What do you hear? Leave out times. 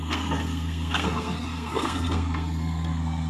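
Hitachi mini excavator's diesel engine running steadily under load while the arm works.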